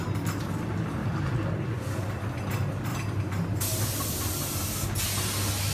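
Ghost train ride car rumbling along its track, with scattered clicks. About four seconds in, a loud hiss of air blasts for about two seconds, dipping briefly midway.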